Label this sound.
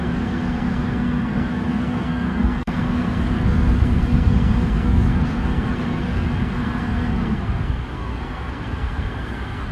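engine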